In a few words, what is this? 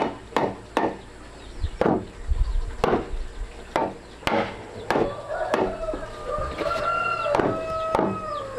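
mallet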